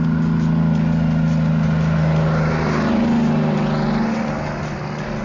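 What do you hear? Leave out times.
Diesel tractor-trailer hauling a container, passing close by under load: a steady low engine drone with tyre noise.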